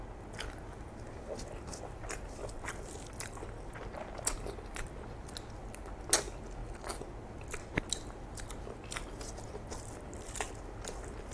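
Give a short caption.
Close-up chewing and mouth sounds of a person eating rice and curry by hand, with irregular wet smacks and clicks, a few louder than the rest.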